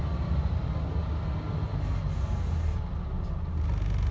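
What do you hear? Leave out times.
Scania N94UD double-decker bus's diesel engine, heard inside the cabin from the rearmost seats.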